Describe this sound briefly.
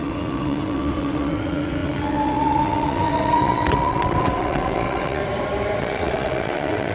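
Alstom Metropolis C830C metro train pulling away and speeding up. Several whines from the electric traction rise steadily in pitch over a rumble.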